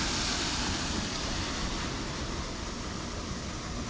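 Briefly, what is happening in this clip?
Wind buffeting the microphone in gusts over a steady hiss of rain and water on a flooded road.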